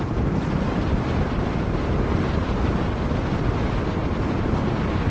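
Steady wind rush over the microphone and tyre-on-road noise from a LiveWire S2 Del Mar electric motorcycle riding at road speed, with no engine sound from its electric drive.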